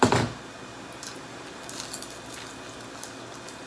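Eating a piece of fried chicken: a short loud bite about a quarter second in, then soft chewing with faint small clicks.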